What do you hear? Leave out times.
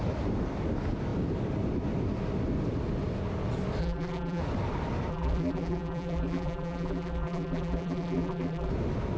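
MAN LE280B 4x4 truck driving: its diesel engine running with steady road and drivetrain noise.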